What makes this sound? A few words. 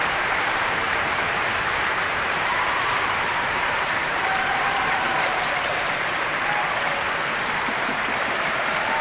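applause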